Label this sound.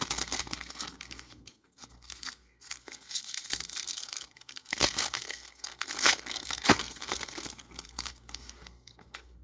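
foil wrapper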